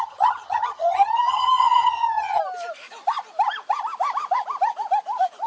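A high-pitched voice chattering in quick, short yelping syllables, broken about a second in by one long rising-and-falling wail.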